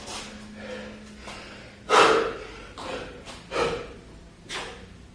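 A man breathing hard from exertion mid-way through a long burpee set, with a series of sharp gasps and exhales about once a second. The loudest comes about two seconds in.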